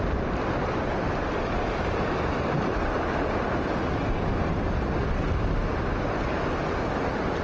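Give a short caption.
Steady wind rumbling on the microphone over the wash of sea surf against rocky cliffs.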